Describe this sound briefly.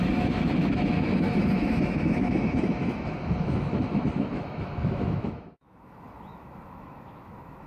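A passenger train of coaches passing close at speed.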